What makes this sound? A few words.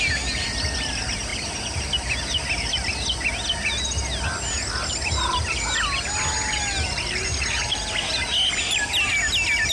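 birds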